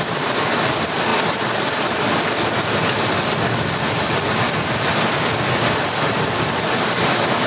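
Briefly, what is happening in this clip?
Steady wind on the microphone over the wash of sea water, heard from the deck of a moving ferry.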